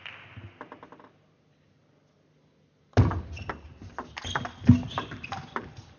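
Table tennis rally: a plastic ball clicking off rubber bats and the table in quick succession, starting about halfway through after a silent gap, with one louder sharp knock in the middle of the rally.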